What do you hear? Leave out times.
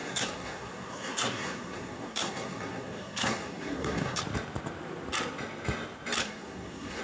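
Large land snail rasping and biting at leaves.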